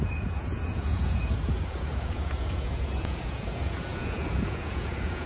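Dublin Bus double-decker bus driving past close by, its engine a steady low rumble amid city traffic.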